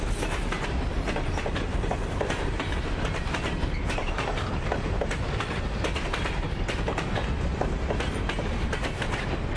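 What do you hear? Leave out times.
Freight train's boxcars and flatcars rolling past at close range: a steady rumble with dense wheel clicks.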